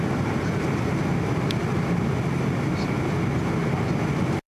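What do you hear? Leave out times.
Steady in-flight cabin noise of a Boeing 777-300 airliner: the low drone of the engines and the airflow, heard from an economy seat.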